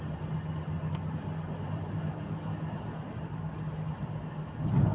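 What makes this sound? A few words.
vehicle interior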